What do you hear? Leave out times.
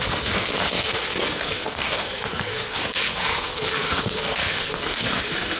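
Footsteps of people walking on a forest path littered with dry leaves and twigs: an uneven run of steps crunching underfoot.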